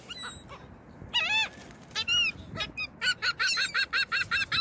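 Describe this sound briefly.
A flock of laughing gulls calling: many short rising-and-falling notes in quick series.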